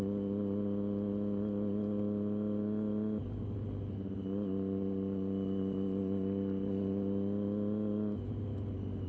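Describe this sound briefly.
2009 Triumph Street Triple 675's three-cylinder engine through a LeoVince GP 3-2 exhaust with dB-killer fitted, running under way from the rider's seat.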